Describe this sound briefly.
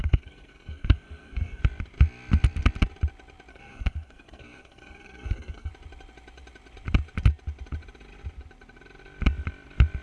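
Dirt bike ridden on a motocross track, heard from a helmet-mounted camera: the engine runs under heavy wind buffeting, with many sharp thumps on the microphone.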